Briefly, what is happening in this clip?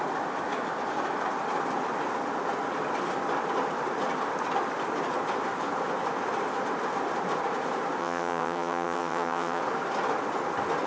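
Hail falling steadily: a dense, continuous clatter of hailstones, with a few louder single hits standing out.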